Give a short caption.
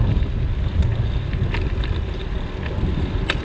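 Wind rumbling on the microphone of a moving bicycle.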